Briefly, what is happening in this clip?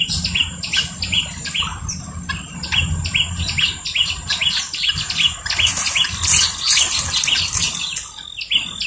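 Yellow bittern chicks begging at the nest with a fast, steady run of high chirps.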